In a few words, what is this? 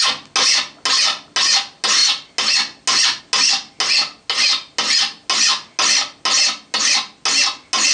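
hand file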